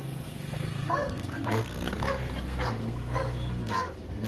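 A dog barking repeatedly, roughly twice a second, over the steady low running of a motorcycle engine.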